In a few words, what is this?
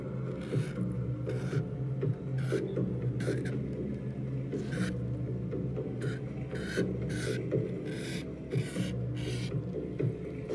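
charcoal stick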